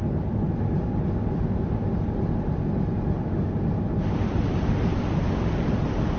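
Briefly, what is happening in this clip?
Diesel engine of a 1948 single-screw harbour tug running steadily, heard from on deck, with wind on the microphone.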